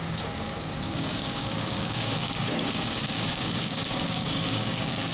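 Breaded fish sticks frying in a pan: a steady sizzle.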